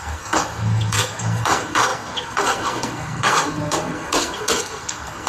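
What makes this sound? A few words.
ladle and pot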